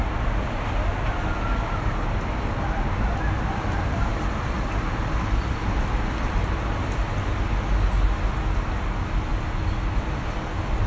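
Steady low background rumble with a faint hiss above it, even throughout, with no distinct event standing out.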